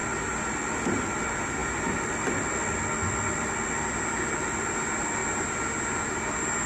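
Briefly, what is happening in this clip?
Steady machinery hum made of several constant tones.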